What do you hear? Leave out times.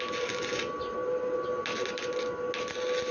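Electric arc welding with a portable inverter welder: the arc crackles and sizzles in irregular spurts as the weld is laid, over a steady whine from the welding machine.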